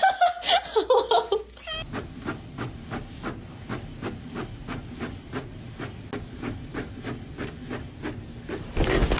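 A couple of loud cat meows, then an inkjet printer printing: its print head clicks steadily about three times a second over a low hum. Near the end comes a loud rushing noise.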